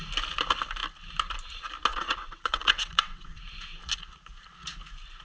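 Paintball markers firing: irregular sharp pops, some in quick clusters of several shots, over a low steady rumble.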